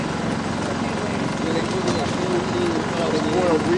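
Indistinct voices talking over a steady, dense engine-like running noise, with one sharp click right at the start.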